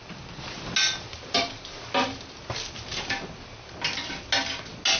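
Metal poker knocking and scraping inside a small steel wood stove's firebox as the bed of coals is stirred: about six sharp clinks at irregular intervals, some with a short metallic ring.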